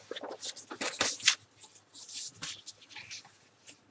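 Paper pages of an exam booklet being flipped over by hand: crisp rustles and crackles, strongest in the first second and a half, then fainter handling of the paper as the page settles.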